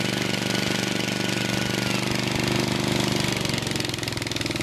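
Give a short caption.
Riding lawn tractor's engine running steadily.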